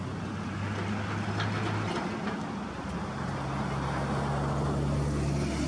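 Road traffic passing, with a diesel locomotive's low engine drone underneath that steps up in pitch about three seconds in.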